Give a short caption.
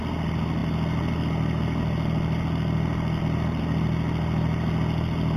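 Kirovets K-701 tractor's YaMZ-240 V12 diesel engine running steadily with a deep exhaust note, heard from right beside its upright exhaust stack.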